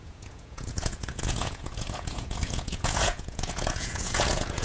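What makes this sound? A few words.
foil wrapper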